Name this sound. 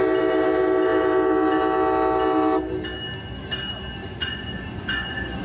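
train horn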